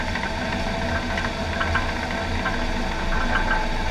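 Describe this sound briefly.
A John Deere 750K LGP crawler dozer's diesel engine and drivetrain running steadily under load as the dozer pushes dirt with its blade.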